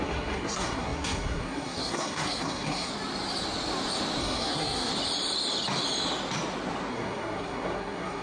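Train wheels clacking over rail joints and points, with a high-pitched wheel squeal coming in about one and a half seconds in and lasting roughly four seconds, then a steady running noise.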